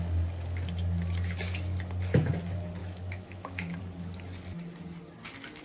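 Pieces of toasted dried chile dropped by hand into a pot of water: light splashes with crisp taps and crackles, and one sharper knock about two seconds in. Underneath is a low steady hum that stops about three-quarters of the way through.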